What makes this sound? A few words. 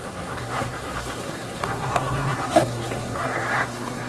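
puppy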